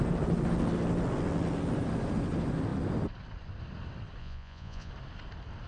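Wind buffeting the microphone over choppy water around a sailing dinghy under way, with a faint low hum underneath at first. A little over halfway through it drops suddenly to quieter wind and water.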